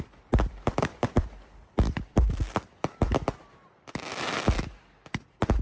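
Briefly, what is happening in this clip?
Aerial fireworks exploding in quick, irregular succession: many sharp bangs and cracks overlapping one another. A few longer hissing spells stand out.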